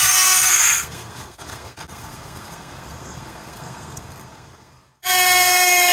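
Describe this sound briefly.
High-speed rotary tool spinning a carbide hole-saw sanding band, a steady high whine with many overtones as it grinds ceramic wall tile.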